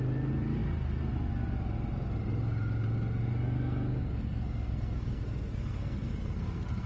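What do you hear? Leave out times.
ATV (quad bike) engine running while riding.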